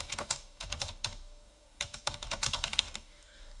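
Typing on a computer keyboard: two quick runs of keystrokes with a short pause between them.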